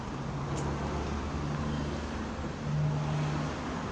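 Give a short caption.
Road traffic: car engines running and passing close by, with a low engine hum from vehicles that swells and fades throughout.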